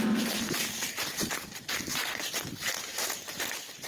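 Footsteps crunching through dry leaf litter, about two or three steps a second, with twigs and leaves rustling underfoot.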